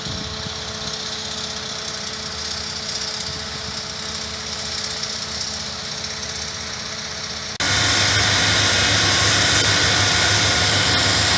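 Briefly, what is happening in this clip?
Heavy diesel construction machinery, piling and drilling rigs, running steadily.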